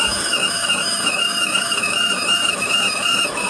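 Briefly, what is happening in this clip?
Valve refacing machine grinding the face of a Toyota 4A engine valve: the chucked valve spins against the grinding wheel with a steady grinding whir and a high tone that wavers up and down.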